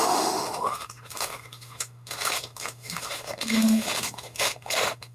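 Plastic comic-book bag crinkling and rustling as it is handled. The rustle is densest in the first second, followed by scattered crackles.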